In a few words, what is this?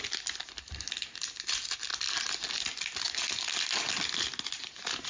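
card pack wrapper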